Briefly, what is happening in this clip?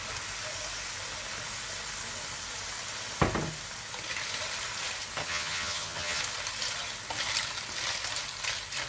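Clams sizzling in a hot wok after a splash of cooking wine.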